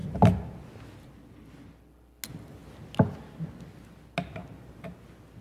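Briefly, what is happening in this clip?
Several light taps and knocks at irregular intervals as small items are handled on a clear acrylic pulpit, picked up by the pulpit microphone.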